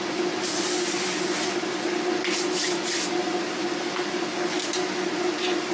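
Small handling noises at a desk: a short paper-like rustle about half a second in, then a handful of light clicks and taps as a phone and earphone cable are picked up, over a steady low hum.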